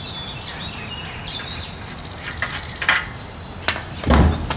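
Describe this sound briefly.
Birds chirping over a quiet outdoor background.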